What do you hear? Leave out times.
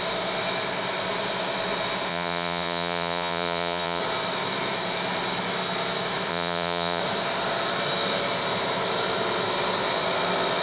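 Plastic granule-making line (extruder with strand pelletizer) running steadily.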